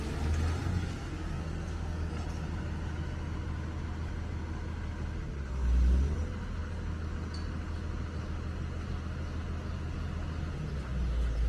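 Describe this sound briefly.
Hyundai crawler excavator running with a continuous low diesel rumble as it breaks into a concrete building.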